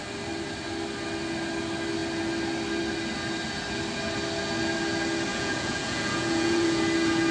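Bombardier TRAXX E.483 electric locomotive hauling a container freight train through a station, getting louder as it draws alongside. A steady hum runs over the rumble of the wheels and wagons.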